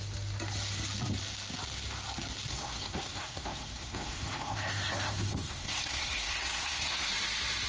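Minced shallots and garlic sizzling in oil in a nonstick frying pan while being stirred; the sizzle grows louder about two-thirds of the way through. The stirring utensil knocks sharply against the pan three times.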